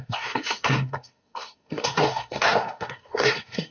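Cardboard hobby box of hockey cards being opened and its wrapped packs taken out and handled: a quick, irregular run of scrapes, rustles and light knocks with short pauses.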